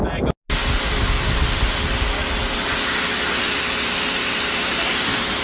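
Pressure washer running, its jet spraying mud off plastic recovery boards: a steady hiss with a faint motor hum beneath it, starting about half a second in after a brief silent cut.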